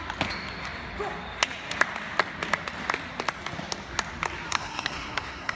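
Table tennis balls clicking sharply off bats and tables in a large hall, a few irregular knocks a second starting about one and a half seconds in.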